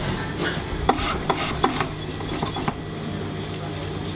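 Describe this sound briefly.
Industrial cylinder-bed sewing machine hemming a T-shirt.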